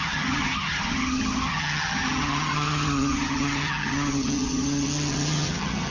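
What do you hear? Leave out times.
BMW E36's M52B28 2.8-litre straight-six revving hard as the car drifts, its note climbing and dropping many times over, heard from inside the cabin. Tyres squeal throughout under the slide.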